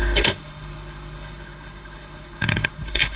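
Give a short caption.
Record player being started for a 78 rpm shellac disc.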